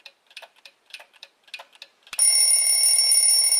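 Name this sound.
alarm clock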